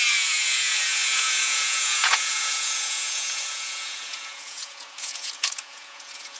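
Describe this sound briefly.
Combination belt-and-disc sander running with a steady hiss and hum as wood is sanded on the belt.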